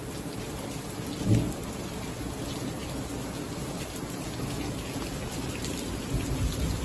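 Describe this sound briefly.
Heavy rain pouring down steadily.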